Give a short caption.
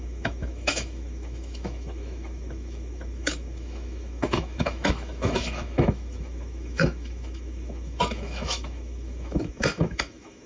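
Stainless steel ladle clinking and scraping against a steel pot and a large glass jar as radish pickle is spooned into the jar. The clinks are irregular.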